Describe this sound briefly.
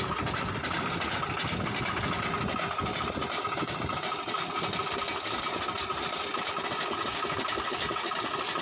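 Swaraj 735 FE tractor's three-cylinder diesel engine running steadily at close range, a dense rapid knock of firing pulses with no change in speed.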